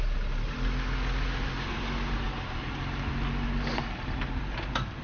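Jeep Wrangler JL's 3.6-litre V6 at low revs, pulling away in second gear in low range with the clutch let out and no throttle. A steady engine tone settles in about half a second in over a haze of rolling noise, with two small clicks near the end.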